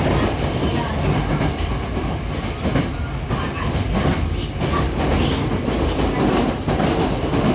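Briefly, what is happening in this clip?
In-car running noise of a Yokohama Municipal Subway 3000S electric train, heard in motor car DeHa 3545: a steady rumble of wheels on rail with irregular clacks as the wheels run over the track.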